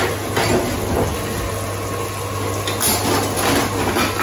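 Kitchen cooking noise: a steady low hum under light clatter of cookware, with a sharp clack about three seconds in and a softer knock about a second later.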